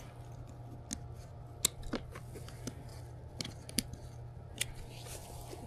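The plastic buckles on a folded fabric solar blanket being undone, giving a handful of sharp separate clicks amid fabric handling, over a steady low hum.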